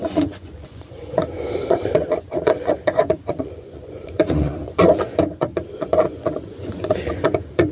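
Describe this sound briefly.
Handling noise: clothing rustling and rubbing against the camera's microphone, with irregular clicks and knocks from hands working at plastic trim under a car's steering column.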